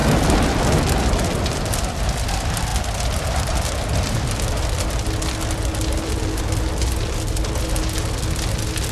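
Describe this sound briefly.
Ambience of a burning fire: steady crackling over a low rumble.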